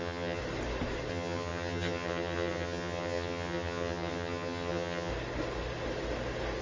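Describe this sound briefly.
Raw soap batter pouring in a thin stream from a plastic jug into a plastic soap mould, over a steady background hum. A few small clicks.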